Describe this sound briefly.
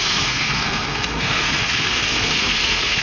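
Skis sliding and carving on packed snow during a downhill run.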